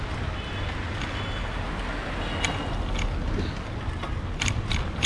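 Steady low rumble of road traffic, with a few short high tones in the first three seconds and a cluster of sharp clicks near the end.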